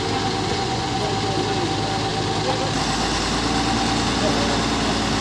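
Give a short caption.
Tata truck's diesel engine idling and pulling slowly forward, getting a little louder as it nears, with voices in the background.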